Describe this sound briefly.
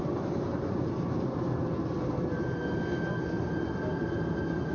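Cabin noise inside a B-17 bomber on its landing roll: its Wright R-1820 Cyclone radial engines running, with tyre rumble from the runway, a loud steady drone.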